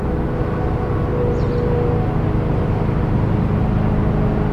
osterfeld: autobahnraststätte - the city, the country & me: motorway service area
truck parking area
the city, the country & me: october 14, 2010
Krauschwitz, Germany